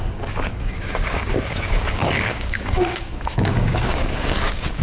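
Close-miked eating sounds: chewing a boiled dumpling with wet mouth sounds and many small clicks, and a short papery rustle of a tissue near the middle.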